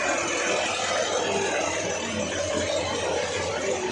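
Steady, even vehicle engine noise.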